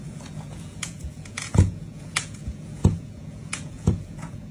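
Handling sounds of a phone being wiped with a microfibre cloth on a work mat: about half a dozen sharp clicks and soft thumps from the phone, fingers and nails against the mat and glass, over a steady low hum.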